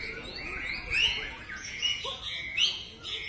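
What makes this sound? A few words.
white-rumped shama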